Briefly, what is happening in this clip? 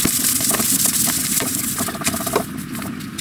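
Nylon fabric rustling and crinkling as a sleeping bag is stuffed into a compression sack, with scattered small clicks and a couple of sharper ticks.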